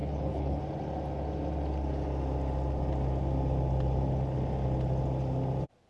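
Tohatsu outboard motor running at a steady speed with the boat under way. The sound cuts off suddenly about five and a half seconds in.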